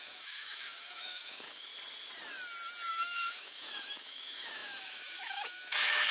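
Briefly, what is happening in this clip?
Metalworking power tools one after another: an angle grinder cutting steel flat bar.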